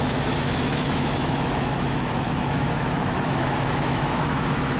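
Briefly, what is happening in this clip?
Fire engine running as it pulls out.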